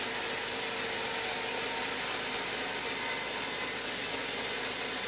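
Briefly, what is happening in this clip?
Large sawmill band saw cutting through a huge mahogany log: a steady, loud rushing of the blade in the wood over a constant whine.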